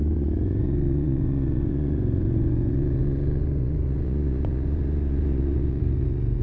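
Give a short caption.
KTM motorcycle engine idling steadily.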